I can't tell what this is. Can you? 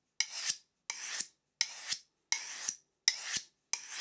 Sound effects > Objects / House appliances
Sharpening a knife with a musat 1
Sharpening a knife with a musat. Recorded in a real kitchen on Tascam Portacapture X8. Please write in the comments where you plan to use this sound. I think this sample deserves five stars in the rating ;-)
ceramics, tool